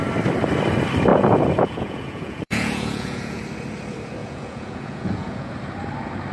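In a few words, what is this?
tractor engine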